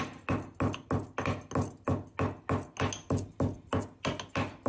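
Stone pestle pounding cardamom pods in a stone mortar: steady, even knocks at about three strikes a second.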